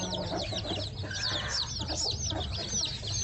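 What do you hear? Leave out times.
A brood of week-old chicks peeping nonstop, many short high cheeps overlapping.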